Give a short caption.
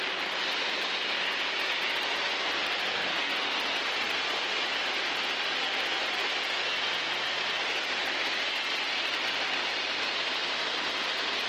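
Zenith STOL CH 750 light kitplane in cruise flight, heard from inside the cockpit: a steady drone of engine and propeller mixed with rushing air over the cabin, holding an even level throughout.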